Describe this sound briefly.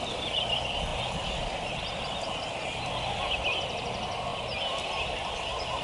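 A steady chorus of many overlapping animal calls, a dense chatter in two pitch bands, one middling and one higher, with a faint low rumble beneath.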